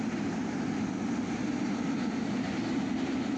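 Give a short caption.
Boeing 777 jet airliner taxiing past, its twin jet engines running with a steady rush and a faint high whine.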